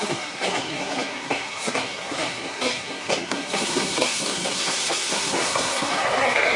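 Passenger train running on the rails, its wheels clicking rapidly over rail joints. From about five and a half seconds in, as the train enters a tunnel, the wheels squeal with several thin, slightly rising tones.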